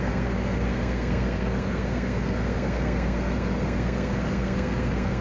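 Steady low hum with a faint even hiss, unchanging throughout.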